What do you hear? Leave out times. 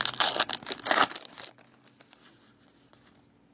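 A 2014 Topps Allen & Ginter trading-card pack wrapper being torn open and crinkled.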